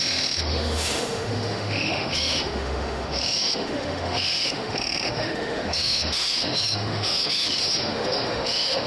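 A large flock of birds calling all at once: a dense, continuous chatter of chirps and squawks, with louder bursts of calls coming irregularly about every half second.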